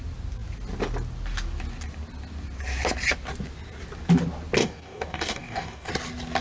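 Scattered light clicks and knocks of small items and packaging being handled, several of them in the second half, over a low steady hum.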